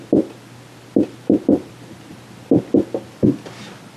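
Marker writing on a whiteboard: about ten short, dull knocks and taps in irregular clusters as each letter is stroked onto the board.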